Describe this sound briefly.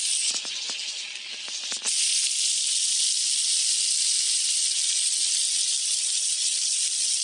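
Squid sizzling on a hot pan: a steady high hiss.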